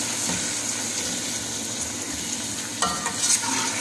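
Raw minced beef sizzling in hot oil in an aluminium pot while a metal spoon stirs and breaks it up, with a couple of sharp spoon clinks against the pot near the end. The sizzle cuts off suddenly just before the end.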